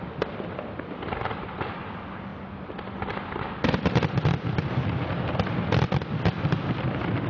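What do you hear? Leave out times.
Fireworks display.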